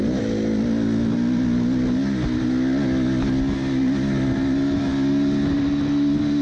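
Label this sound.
dirt bike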